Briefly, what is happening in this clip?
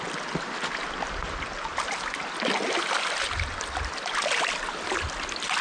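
Steady rush of a riffled river current, with short bursts of splashing as a hooked rainbow trout thrashes at the surface.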